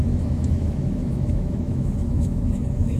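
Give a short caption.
Car driving on a paved road, heard from inside the cabin: a steady low rumble of engine and tyres.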